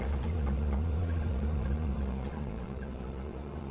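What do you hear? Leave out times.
Bus running, heard from inside the cabin.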